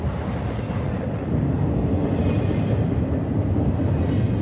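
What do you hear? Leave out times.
Double-stack intermodal freight train's container well cars rolling past: a steady rumble of steel wheels on rail with rhythmic clacking.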